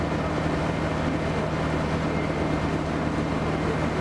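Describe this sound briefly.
A boat's engine running steadily, heard from on board.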